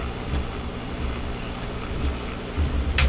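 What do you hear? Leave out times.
A steady low electrical hum from the bench setup, with a few sharp clicks from the test-equipment controls as the signal generator's output is turned down.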